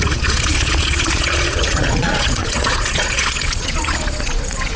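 Shallow water splashing and trickling as live fish flap about in a net and hands reach in among them, with many small sharp splashes.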